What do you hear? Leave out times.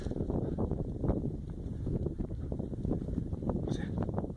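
Wind buffeting and handling noise on a phone microphone carried by someone running, a dense rumble broken by quick irregular knocks.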